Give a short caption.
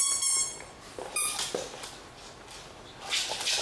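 A dog chewing a rubber squeaky toy, setting off bouts of high-pitched squeaks at irregular intervals, some single and short, some in quick clusters of several squeaks.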